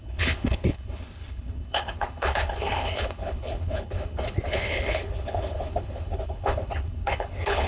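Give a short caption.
Clicks and plastic-and-metal clatter as the lamp module is unscrewed and lifted out of a BenQ MH741 projector: scattered small clicks.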